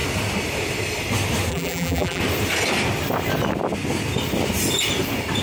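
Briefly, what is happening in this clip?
Freight train container wagons rolling past close by, their wheels clattering over the rail joints with a steady high wheel squeal.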